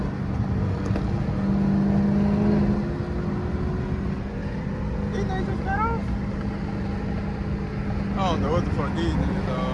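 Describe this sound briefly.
Car engine cruising at highway speed, heard from inside the cabin as a steady drone with tyre and road noise.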